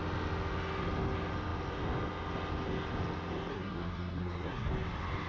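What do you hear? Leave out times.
Diesel engine of a Bobcat track loader running steadily under throttle as the machine drives across the ground.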